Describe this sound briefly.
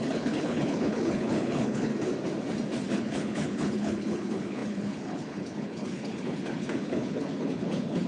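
Freight train tank cars rolling past close by: a steady rumble of the cars with wheels clattering over the rail joints.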